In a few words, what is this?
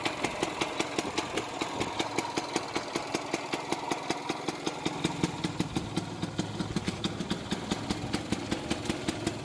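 scooter engine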